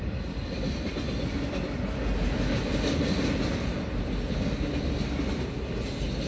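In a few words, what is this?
freight train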